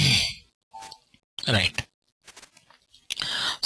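A man sighs, a breathy exhale with his voice falling in pitch. About a second and a half later there is a short breath sound, and near the end he draws a breath just before he starts speaking again.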